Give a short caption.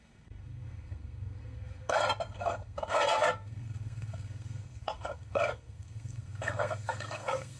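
Metal spoon scraping and clinking against an aluminium cooking pot while butter, garlic and spices are stirred. It comes in scattered strokes.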